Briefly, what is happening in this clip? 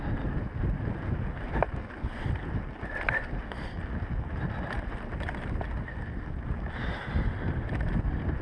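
Wind buffeting the microphone of a camera riding on a mountain bike, over the rumble of knobby tyres rolling on a dirt track, with scattered clicks and rattles from the bike.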